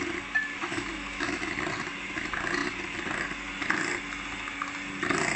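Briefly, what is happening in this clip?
Electric hand mixer running steadily, its twin beaters whisking a thin cream mixture in a glass bowl.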